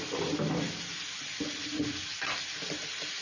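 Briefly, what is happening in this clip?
Sliced squash sizzling as it stir-fries in a metal wok, with chopsticks clicking against the pan as it is turned.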